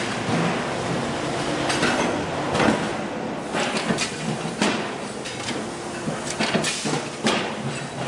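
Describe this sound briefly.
Workshop noise around a mechanical punch press working stainless-steel sink bowls: frequent, irregular metal clanks and clatter over a steady machine hum.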